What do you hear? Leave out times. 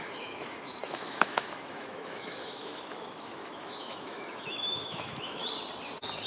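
Woodland birdsong: several small birds chirping and singing in short high phrases throughout, over a steady outdoor hiss.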